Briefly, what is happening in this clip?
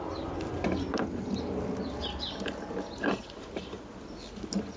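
Insulation being stripped off the cut ends of a car wiring-loom wire: a handful of sharp clicks and snaps from the tool and wire.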